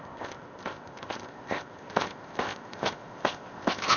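Footsteps of a person walking at an even pace, a little over two sharp steps a second.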